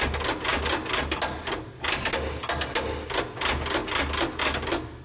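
Rapid, irregular metallic clicking and rattling from the dozer's pedal and control linkage being worked and lubricated, in quick runs with short breaks about two seconds in and near the end, over a low pulsing hum.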